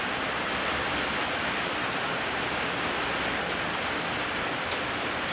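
Steady, even hiss of background noise, with one faint click about five seconds in.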